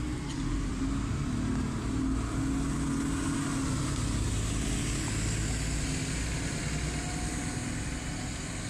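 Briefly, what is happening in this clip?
Single-decker bus engine running as the bus moves off, its hum slowly fading.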